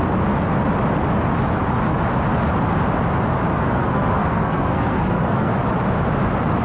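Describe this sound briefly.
Ultralight aircraft engine and propeller running steadily in flight, under a dense rush of wind over the microphone.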